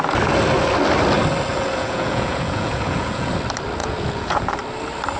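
Electric ducted-fan model jet's fan whining at low throttle as it lands and rolls out along the runway, its pitch slowly sagging. A few sharp clicks come near the end.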